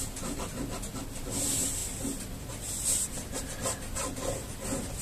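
Pen scratching across paper as lines are drawn, a series of short irregular strokes with a dry, high-pitched scratch.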